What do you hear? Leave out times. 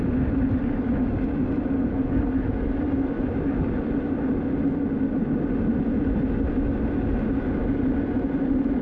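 Electric unicycle riding along an asphalt road: wind buffeting the microphone under a steady hum from the tyre and hub motor.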